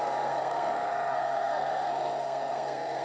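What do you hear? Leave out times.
Small nitro glow engine (R36) of a Hyper 7 RC buggy idling steadily while warming up, a high, buzzing whine like a small power tool.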